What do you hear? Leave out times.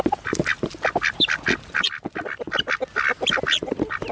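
Chickens pecking at a rubber feed pan of milk and scraps, their beaks making many quick sharp taps.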